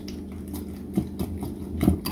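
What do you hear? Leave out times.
Wire whisk beating eggs with cooked nopal pieces in a white ceramic bowl.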